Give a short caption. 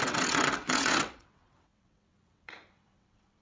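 Cordless drill driving a wood screw up through the sled base into the timber fence: two short blips on the trigger.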